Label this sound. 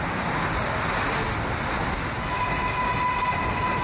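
subway train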